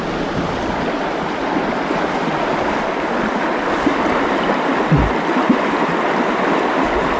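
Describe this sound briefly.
River water rushing steadily.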